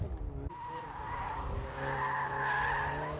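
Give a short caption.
A car engine revs up hard.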